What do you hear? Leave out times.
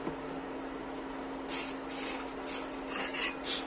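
Induction cooktop running with a steady hum under a nonstick pan of heating mustard oil.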